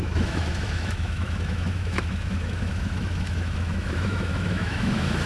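ATV engine idling, a steady low drone with no revving.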